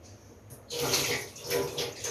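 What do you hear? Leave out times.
Water running from a tap.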